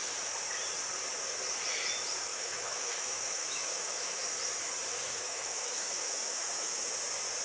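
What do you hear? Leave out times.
Steady, high-pitched chorus of insects.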